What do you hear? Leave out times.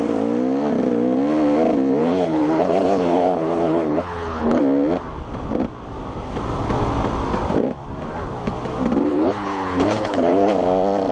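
Enduro dirt bike engine, heard close up from on the bike, revving up and down again and again as the throttle opens and closes, with its pitch climbing in repeated sweeps.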